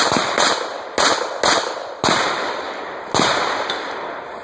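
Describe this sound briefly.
Gunfire from a competitor's gun during a multi-gun stage.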